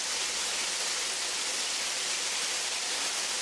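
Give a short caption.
Rain falling steadily in a thunderstorm downpour, a constant, even hiss.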